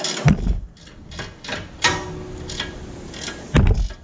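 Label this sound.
ratchet wrench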